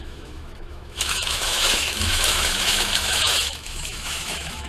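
Foil trading-card pack wrappers crinkling and tearing as baseball card packs are ripped open by hand. A dense burst of crackling starts about a second in and lasts about two and a half seconds, with lighter rustling of wrappers and cards around it.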